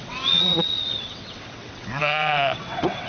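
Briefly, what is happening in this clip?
Sheep and goats of a moving flock bleating: three calls.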